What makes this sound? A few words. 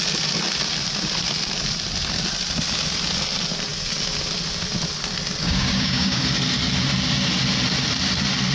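frying food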